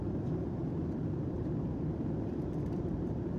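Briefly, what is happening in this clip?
Steady cabin drone of a Boeing 737-700 airliner in flight, the rush of airflow and its CFM56-7B jet engines heard from a passenger seat.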